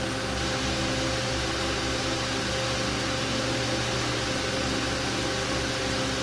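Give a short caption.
Steady low hum with hiss from a car engine idling, with no change in pitch or level.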